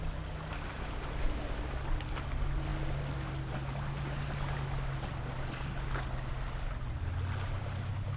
Three Pines Rd., Bear Lake, MI, USA - Open Water Dynamics (WLD2015)
Waves from wind, motor boats and jetskis hit the north shore of Bear Lake. As heard from the top of steps leading down to water's edge. Stereo mic (Audio-Technica, AT-822), recorded via Sony MD (MZ-NF810).